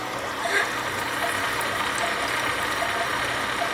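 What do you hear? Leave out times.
CNC milling machine's endmill cutting a metal plate: steady spindle and cutting noise.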